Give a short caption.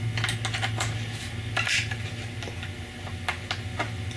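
Small clicks and taps of stainless M4 socket head cap screws being fitted by hand into the corners of a bulkhead connector housing.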